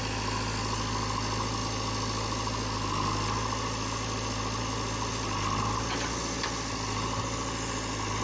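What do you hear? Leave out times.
Diesel engines of a JCB 3DX backhoe loader and a Sonalika 740 DI tractor idling steadily close by.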